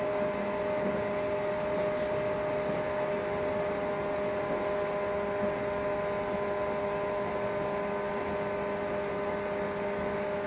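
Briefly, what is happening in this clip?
Running sound inside the cabin of a JR 115 series electric motor car (KuMoHa 115-302) at steady speed. The motors and gears give a steady hum of several fixed pitches over the wheel-and-rail rumble.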